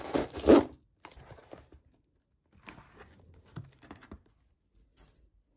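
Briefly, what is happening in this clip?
Hands tearing open a cardboard mailer box: tape and cardboard ripping in irregular bursts.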